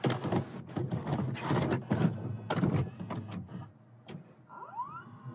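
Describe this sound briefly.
Videocassette recorder loading and starting a tape: a run of mechanical clunks and clicks.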